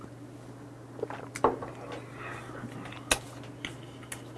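Eating and drinking sounds after a shot of soju: a few small clicks and knocks, one of them a glass shot glass set down on a wooden table, with soft chewing. A steady low hum runs underneath.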